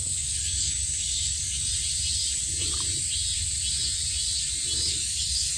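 Steady high hiss of insects buzzing, over a low steady rumble.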